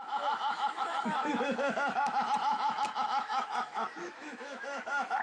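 A crowd of many people laughing together, their voices overlapping in quick short bursts. A few sharp clicks come in the middle.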